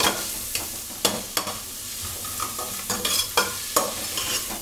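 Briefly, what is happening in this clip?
Sliced onions, green chillies and green peas sizzling in oil in a pressure cooker pan, sautéing until they wilt and shrink.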